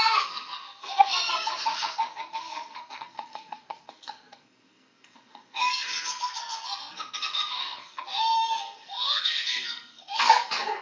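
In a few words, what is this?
child laughter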